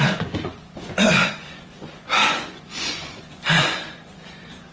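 A man clearing his throat and breathing out in five short, noisy bursts without words, the loudest about a second in.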